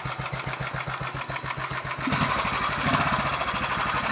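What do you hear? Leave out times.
Royal Enfield 500 Electra X single-cylinder four-stroke engine idling with an even beat.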